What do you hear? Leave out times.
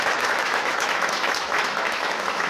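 Audience applauding.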